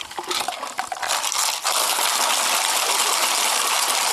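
Homemade shakers, plastic bottles each holding ten stones, rattled by a group of children. Scattered rattles at first, then from about two seconds in a dense, steady rattle as they all shake together.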